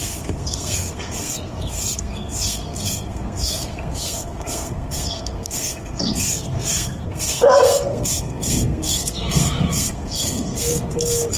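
Broom sweeping across wet concrete pavement, a steady run of short scraping strokes at about two to three a second. A brief louder call cuts in about eight seconds in.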